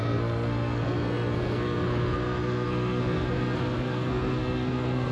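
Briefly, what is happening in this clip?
Motorcycle engine running under steady throttle, its note slowly rising as the bike gathers speed, over wind rushing past the microphone.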